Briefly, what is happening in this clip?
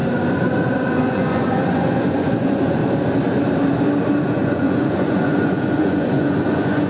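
EP2D electric multiple unit passing close by.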